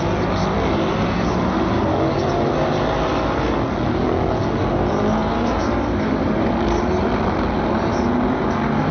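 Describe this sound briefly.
Several IMSA WeatherTech race car engines running hard together as a pack goes through the corners, their overlapping pitches repeatedly climbing through the gears and dropping on the shifts.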